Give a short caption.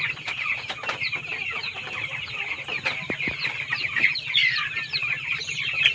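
A flock of young broiler chickens peeping continuously, many high-pitched calls overlapping.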